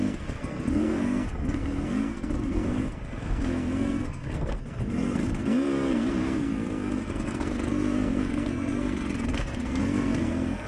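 Dirt bike engine revving up and down as the throttle is worked on and off, its pitch rising and falling repeatedly, with a short drop about four and a half seconds in.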